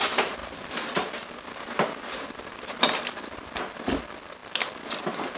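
Eating sounds: chewing and tearing meat off a chicken leg held in the hands, with irregular soft wet clicks and crackles.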